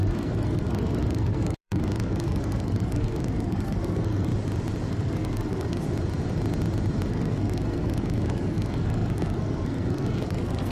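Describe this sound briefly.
A car driving at speed: a steady, low rumble of engine and road noise.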